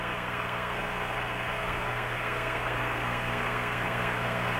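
Steady hiss and hum of an open air-to-ground radio voice channel between transmissions, band-limited like a radio link.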